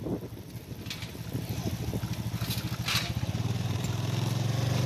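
Low, steady engine hum, growing louder about three seconds in.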